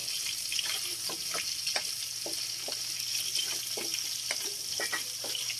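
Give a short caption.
Pork pieces sizzling as they brown in hot oil in a metal wok, with a metal spatula scraping and clinking against the pan as they are stirred.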